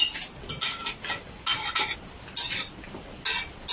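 Metal knives and forks scraping and clinking on plates as two people cut their food, in short, irregular strokes about once a second.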